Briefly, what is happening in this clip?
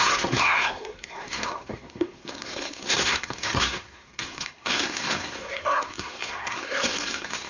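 Gift wrapping paper being torn and crinkled by hand as a present is unwrapped, in a run of short rips and rustles.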